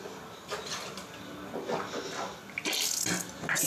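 Water splashing in a bathroom sink: faint at first, then louder splashing rushes near the end.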